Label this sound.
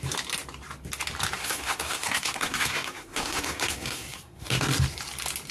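plastic bag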